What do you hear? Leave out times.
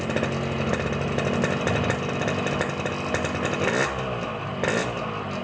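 Yamaha two-stroke motorcycle engine with a Boban C33 aftermarket exhaust, cold and just started.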